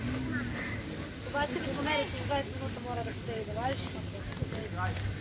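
Young girls' voices calling and shouting out on a football pitch: a run of short, high-pitched calls about one and a half to two and a half seconds in, with scattered calls before and after.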